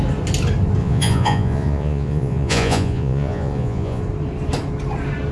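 A handful of separate knocks and clinks, typical of kitchenware being handled and set down, with the loudest about three seconds in. A steady low hum runs underneath.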